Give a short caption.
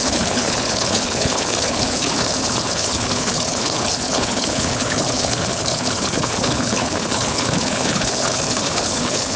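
Pork caldereta stew simmering in its pot: a steady sizzling and bubbling of the tomato sauce.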